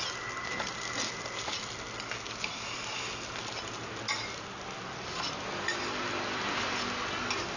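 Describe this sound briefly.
Garlic chive pockets sizzling as they pan-fry in a wide flat pan, with scattered sharp clinks of metal tongs against the pan as they are turned and stood up in a row.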